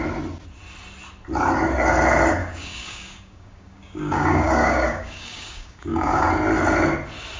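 English bulldog making loud, rasping breaths: four long ones about two seconds apart, each with a low rumble.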